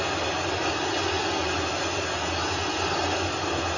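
Falcon 9 rocket's first-stage engines roaring just after liftoff: a steady, dense rush of noise with a low hum underneath.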